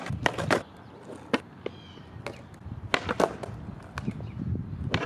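Skateboards on asphalt: the tail popping and the board clacking back down onto the pavement during trick attempts, a quick run of sharp clacks at the start, a few more in the middle and a cluster near the end.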